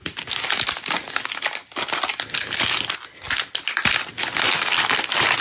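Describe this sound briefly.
Crinkling and rustling of the foil wrappers of 2021 Bowman Draft jumbo card packs as they are picked up, shuffled and pushed into a stack, in spurts with brief pauses.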